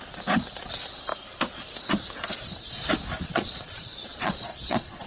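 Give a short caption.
A spade digging a post hole in soil.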